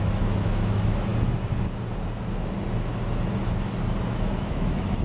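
Steady low drone of heavy machinery, a constant low-pitched hum under an even rumble, easing slightly near the end.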